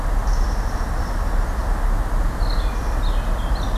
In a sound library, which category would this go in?
Soundscapes > Nature